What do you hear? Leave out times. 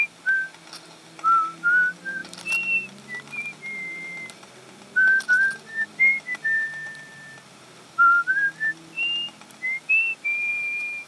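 A person whistling a tune: clear single notes, some held and some sliding up or down, with a few short knocks.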